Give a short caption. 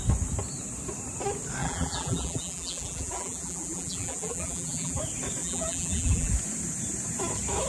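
Chickens clucking a few times, over a steady high-pitched insect buzz.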